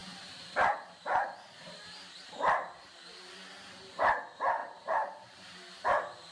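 Small dog barking at a hovering toy quadcopter drone: about eight short, sharp barks at uneven intervals, some in quick pairs and threes. Under them runs the drone's steady high-pitched propeller whine.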